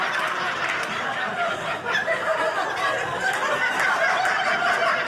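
Studio audience laughing, many voices at once, loud and sustained.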